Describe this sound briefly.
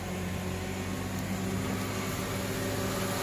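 Diesel engines of tractors and a John Deere self-propelled forage harvester running steadily under load while the harvester chops maize into a trailer.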